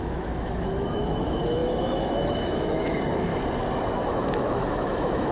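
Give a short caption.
Siemens Combino electric tram passing close by.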